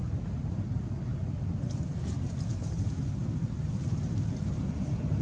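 Steady low rumbling noise of wind buffeting the microphone, with no monkey calls.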